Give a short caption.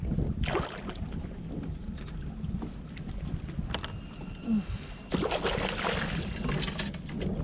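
Water splashing in bursts beside a fishing kayak as a hooked bass is fought close to the boat, over wind on the microphone.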